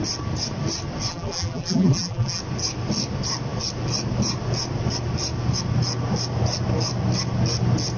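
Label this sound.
ratchet wrench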